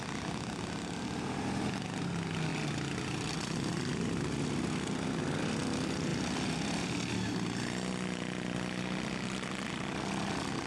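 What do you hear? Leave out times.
Several racing lawn mowers' small Briggs & Stratton engines running hard together, their pitch repeatedly falling and rising again as they slow and accelerate around the track.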